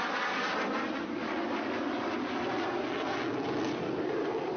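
Sukhoi Su-30MKM fighter's twin jet engines, a loud, steady roar as the jet flies a low display pass, with a sweeping, phasing quality that fades about a second in.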